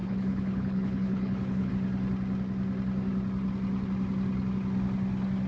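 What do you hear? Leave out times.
Diesel generator engine running at a steady speed on diesel with propane added through a dual-fuel conversion, a constant-pitched hum.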